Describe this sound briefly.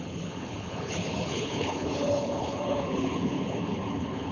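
EG2Tv Ivolga electric commuter train pulling into the platform and braking.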